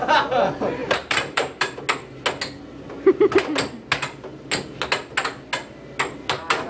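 Air hockey puck being struck back and forth by mallets and clacking off the table's rails: a fast, irregular run of sharp clacks, several a second.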